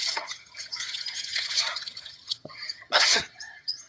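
A man laughing under his breath while doubled over: a run of breathy, hissing wheezes, with a stronger burst just after three seconds.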